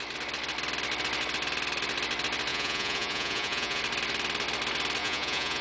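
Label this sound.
ATV engine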